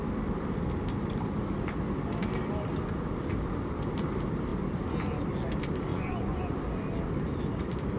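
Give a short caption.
Boat engine running at idle: a steady, even low rumble.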